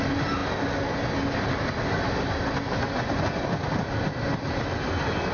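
Coal hopper cars of a freight train rolling past: steady, loud rolling noise of steel wheels on the rails, with a few clicks near the middle.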